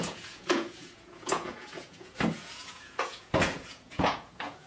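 A spatula knocking and scraping against the stainless-steel bowl of a Monsieur Cuisine food processor while soft dough is scraped out into a dish. About eight clattering strokes with a short ring, roughly one a second and closer together near the end.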